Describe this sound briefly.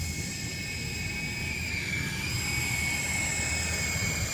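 Syma S033G electric RC helicopter in flight: a high-pitched whine of its electric motors and rotors, the pitch wavering and sweeping up and down as the throttle and direction change.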